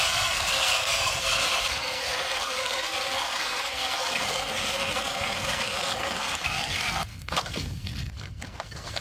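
Hand-cranked ice auger boring through lake ice: a steady grinding scrape of the blades shaving ice. It stops abruptly about seven seconds in, leaving a few light knocks.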